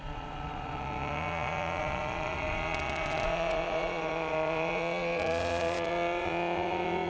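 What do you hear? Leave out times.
Motorcycle engine heard from an onboard camera at track speed.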